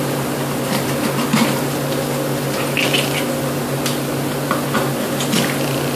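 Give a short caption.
Filleting knife working through a little tunny on a wooden cutting board: scattered soft clicks and taps of the blade and handling, a few of them sharper, over a steady low hum.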